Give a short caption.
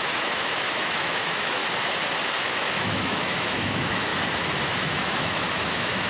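Heavy rain pouring steadily onto a flooded street, a dense, even hiss.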